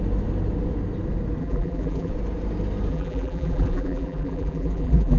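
Steady low rumble of road and engine noise, heard from on board a moving road vehicle.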